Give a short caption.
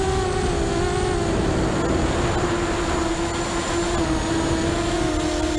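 Thug 180 FPV mini quadcopter's brushless motors whining steadily.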